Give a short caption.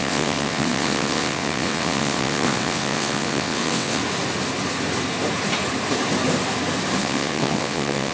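Loaded iron-ore gondola cars of a long freight train rolling past at close range: a steady rumble and clatter of steel wheels on the rails.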